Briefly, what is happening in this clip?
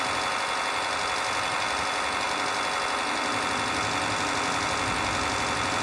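Heat pump outdoor unit running: the compressor and condenser fan make a steady machine hum with several held tones, a noise the title puts down to the compressor.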